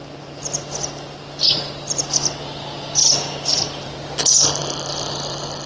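Small songbird chirping: short, high notes, singly and in quick pairs and triples, about a dozen over a few seconds, with a faint steady low hum underneath.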